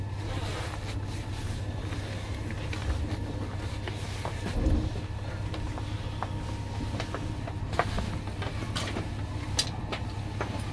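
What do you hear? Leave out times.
Electric commuter train (Alstom Coradia Nordic multiple unit) running, heard from inside the carriage: a steady low hum with faint steady motor tones above it, broken by a few short knocks and clicks.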